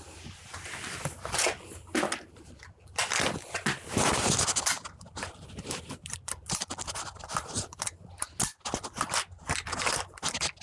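AR-15 rifle being handled while a double-feed malfunction is set up: a string of sharp metallic clicks and clacks, sparse at first and coming thick and irregular in the second half, with a brief rattle around the middle.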